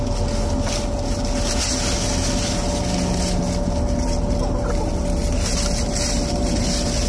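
Backyard laying hens clucking as they forage, over a steady hum.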